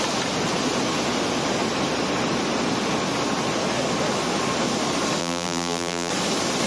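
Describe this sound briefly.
A steady, dense rush of cobblestones sliding and pouring out of a barge's hold during unloading.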